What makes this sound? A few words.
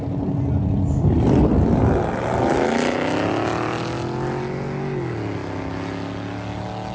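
race car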